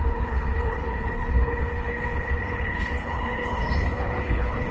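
Cabin noise of an MTR East Rail Line electric train under way: a steady low rumble with a steady high whine over it.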